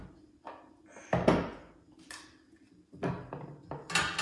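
Knocks and clatter of a roof-mounted bike rack's long rail and its fittings being handled and set down on a wooden table, about half a dozen separate knocks, the loudest about one and a half seconds in.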